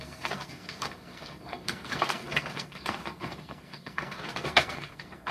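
Recyclable plastic and glass packaging being handled and dropped into a plastic bag: irregular rustling, knocks and clatter.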